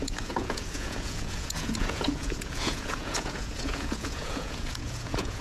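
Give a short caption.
Giant Trance 29 mountain bike riding fast over dirt singletrack: its Maxxis tyres roll over the dirt with a steady rush, and frequent sharp clicks and rattles come from the chain and frame over bumps. A low steady rumble runs underneath.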